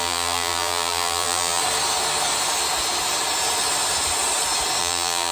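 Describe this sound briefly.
Portable jobsite table saw's motor running steadily at full speed, a high whine over a constant rush, during a test pass with the blade lowered so no wood is cut.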